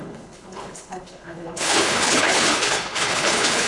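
A stainless-steel bakery dough mixer starting up with flour in its bowl: a sharp knock at the start, then about two seconds in a loud, steady rushing noise sets in and keeps running.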